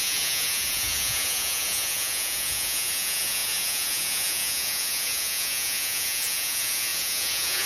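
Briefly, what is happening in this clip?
Steady, even hiss.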